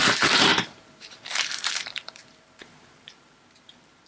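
Rustling and crinkling as something is handled: a loud burst in the first second, a softer one around one and a half seconds in, then a few faint clicks.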